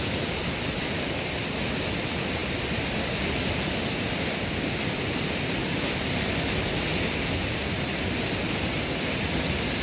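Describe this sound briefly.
A river in flood: fast, swollen, muddy current rushing and churning around trees, a steady even rush of water.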